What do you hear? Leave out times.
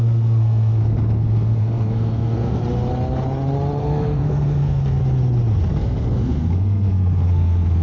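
Suzuki sport motorcycle engine accelerating and slowing through the gears.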